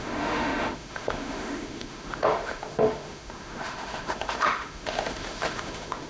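Hands handling the earbuds' white cardboard box and inner tray: a soft rustle in the first second, then several light, separate taps and clicks.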